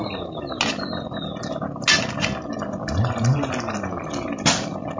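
Steel ladle clinking against a steel pot and bowl while food is served: a few sharp clinks, the loudest about two seconds in and another near the end.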